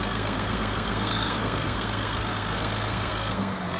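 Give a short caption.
Caterpillar D6N crawler dozer's diesel engine idling steadily.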